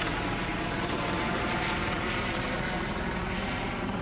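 Police helicopter circling low overhead, its rotor and turbine engine running loud and steady.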